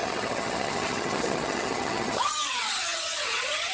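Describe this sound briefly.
Small air-powered cut-off wheel grinding through the spot welds of a door skin's sheet-metal flange. Its pitch wavers up and down as the disc bogs into the metal and frees up again.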